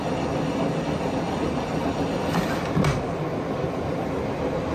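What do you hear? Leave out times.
Samsung front-loading washing machine running a wash, a steady hum and churn as its drum turns through sudsy water.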